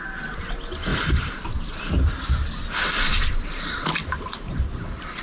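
Wild birds chirping: a series of short, high chirps that fall in pitch, with a few soft low thumps and one sharp click.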